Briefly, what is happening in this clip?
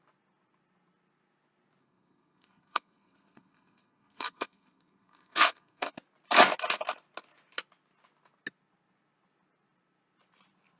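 Foil trading-card pack wrappers crinkling and tearing open in repeated short bursts of crackle, with quiet pauses between them.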